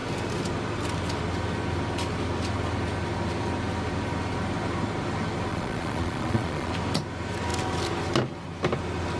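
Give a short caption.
Cling film and paper crinkling and rustling as a board is wrapped by hand.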